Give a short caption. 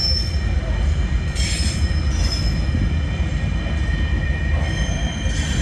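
Empty ore wagons of a freight train rolling past, a steady low rumble with high wheel squeals held over it.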